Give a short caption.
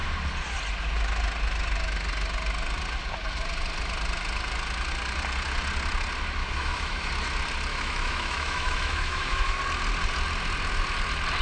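Go-kart engine running under throttle, heard from on board, its pitch rising and falling as the kart speeds up and slows through the corners. A heavy low rumble runs underneath.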